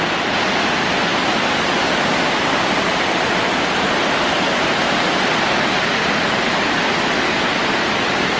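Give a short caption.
The Chaudière River falls pouring in full flood: a steady, even roar of falling and churning water.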